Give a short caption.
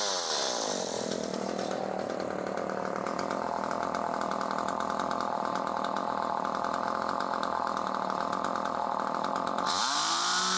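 Echo CS-303T two-stroke chainsaw engine revved to full throttle and let fall back to idle several times, its pitch sweeping up and down.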